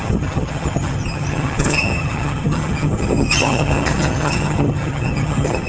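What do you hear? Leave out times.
Rear-loader garbage truck's engine and hydraulic bin lifter running as a large metal bin is tipped and emptied into the hopper, over a steady low rumble.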